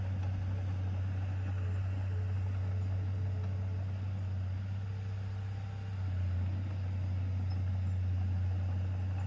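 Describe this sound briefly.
Crawler bulldozer's diesel engine running as the blade pushes soil, a steady low drone.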